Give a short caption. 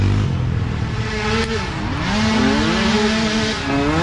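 Small youth micro ATV engines revving hard and easing off as quads ride past one after another, the pitch rising and falling again and again.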